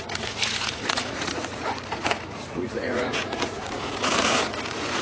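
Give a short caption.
Lime-green latex twisting balloon being rubbed and twisted by hand, with rubbery squeaks and crinkly rubbing throughout.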